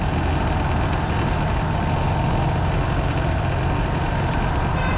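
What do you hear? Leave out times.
Motorbike engine and road noise heard from a bike-mounted action camera while riding through city traffic, running steadily with small shifts in engine note.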